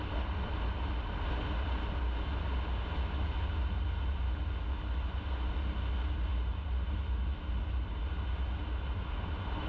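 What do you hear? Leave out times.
Motorcycle riding along at a steady pace: the engine running under a loud, constant low rumble of wind on the microphone.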